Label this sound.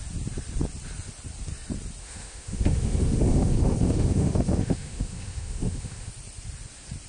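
wind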